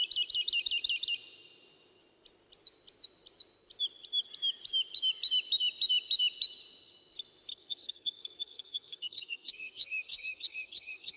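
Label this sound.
songbird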